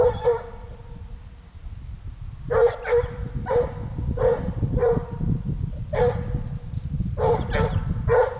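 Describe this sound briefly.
Bruno du Jura scent hound baying on a rabbit's trail: about twenty short, pitched bays in irregular bursts.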